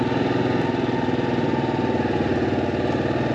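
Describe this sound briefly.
Yamaha Grizzly ATV engine running steadily, its pitch drifting gently up and down.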